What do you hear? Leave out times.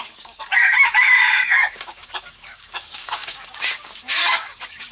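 Chickens clucking.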